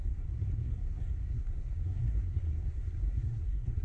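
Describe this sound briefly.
Motorcycle engine running at low speed.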